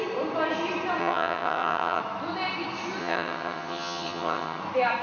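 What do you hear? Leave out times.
Speech: a woman talking into a handheld microphone.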